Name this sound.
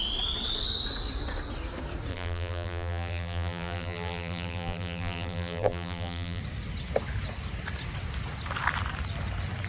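outdoor ambience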